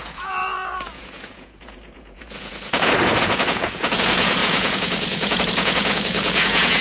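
Rapid, sustained machine-gun fire in a war-film soundtrack, starting abruptly about two and a half seconds in after a brief lull that follows an explosion's fading noise.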